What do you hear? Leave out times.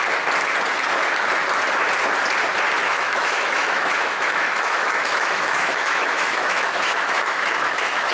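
Audience applauding steadily and at length, a dense even clapping.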